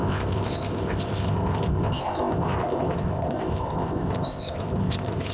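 Birds calling: a few short high chirps, and a run of lower wavering calls about one and a half seconds in, over a steady low background rumble.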